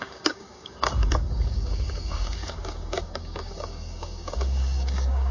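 Scattered light clicks and taps, with a low rumble of handling noise that starts about half a second in and gets louder near the end.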